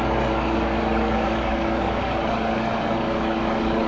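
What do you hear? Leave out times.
Diesel engine of a truck-mounted aerial work platform running at a steady speed while its hydraulic boom moves, a constant hum that holds one pitch throughout.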